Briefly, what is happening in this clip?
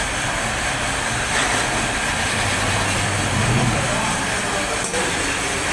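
Valve seat cutting machine running.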